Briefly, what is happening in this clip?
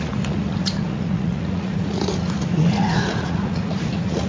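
Children chewing and munching on hoagie sandwiches and cheese balls, over a steady low hum.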